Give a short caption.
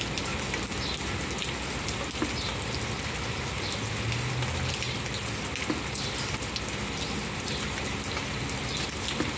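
Steady rain falling, with many small ticks of single drops striking close by.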